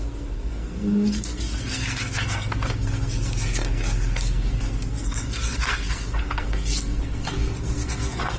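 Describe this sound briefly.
Glossy magazine pages being turned and handled by hand.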